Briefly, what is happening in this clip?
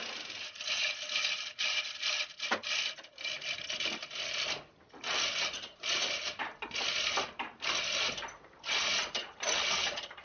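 Chain hoist with its chains clattering and ratcheting in quick irregular bursts as the helicopter is hoisted.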